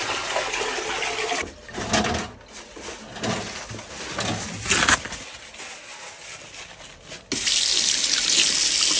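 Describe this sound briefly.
Toilet flushing.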